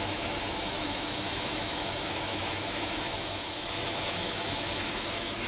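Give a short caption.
Plastic netting extrusion machine running: steady factory machine noise with a continuous high-pitched whine over a low hum.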